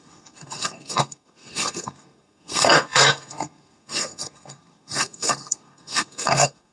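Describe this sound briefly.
Hand kneading cooked rice-flour dough on a plate.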